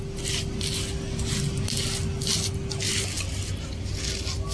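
Stone pestle (ulekan) rubbing and pressing grated young coconut into chili sambal in a stone mortar (cobek): faint, irregular, repeated scraping and crunching strokes.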